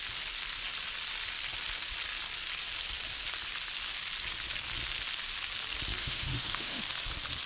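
Steady hiss of a small waterfall spilling over a sandstone ledge and splashing onto rock below, with a few low rumbles between about four and a half and six and a half seconds in.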